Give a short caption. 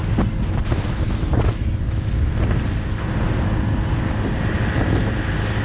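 Progress motorboat under way through big waves on its 40 hp two-stroke outboard.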